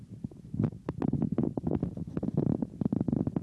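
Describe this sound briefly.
Cat chewing a mouse.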